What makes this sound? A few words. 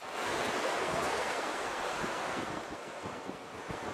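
wind noise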